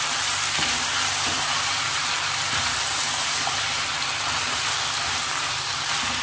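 Black beans with onions, peppers and carrots sizzling steadily in a non-stick frying pan while being stirred with a wooden spoon.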